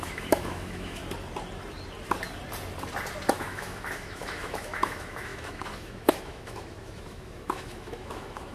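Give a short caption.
Tennis rally on a clay court.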